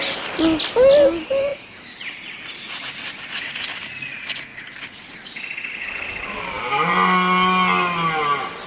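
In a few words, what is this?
hoofed mammal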